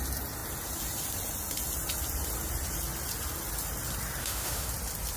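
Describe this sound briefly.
Tomahawk steak sizzling on a cast-iron grate directly over hot charcoal, a steady hiss with a low rumble underneath.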